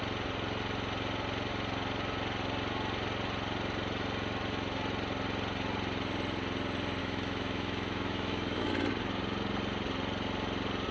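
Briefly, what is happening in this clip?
Small engine of a mini excavator without a counterweight running steadily.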